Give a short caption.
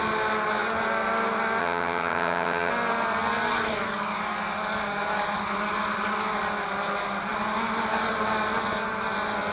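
DJI Phantom quadcopter's motors and propellers whining steadily, heard from the camera it carries. Several pitches waver together and dip and recover a few times as the drone manoeuvres.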